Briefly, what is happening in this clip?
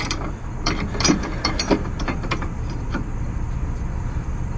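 Hand ratchet wrench clicking in short, uneven runs with metal clinks as the bolts of a front suspension bracket are tightened in a tight space, over a steady low rumble.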